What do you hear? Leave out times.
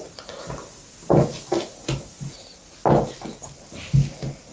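A knife cutting down through a log of soft bread dough onto a cutting board: a series of soft knocks.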